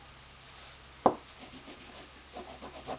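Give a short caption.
Cloth rubbing and scuffing on the knurled steel chuck shell of a hand drill, in short strokes.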